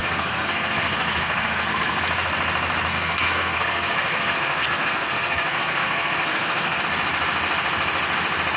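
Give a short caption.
An engine idling steadily. There are a few light clicks.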